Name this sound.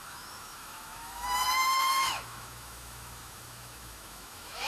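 drone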